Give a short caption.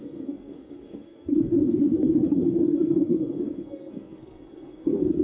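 Scuba diver breathing through a regulator underwater.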